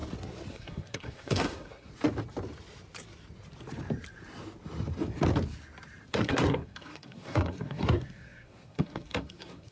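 Irregular hollow thunks and knocks, about a dozen, some sharp and some duller, from a small outrigger fishing boat (bangka) rocking on open water, with water slapping its hull and outrigger floats.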